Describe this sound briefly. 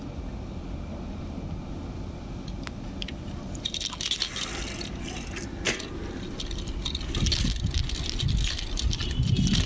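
Bicycle being ridden: a steady low rumble.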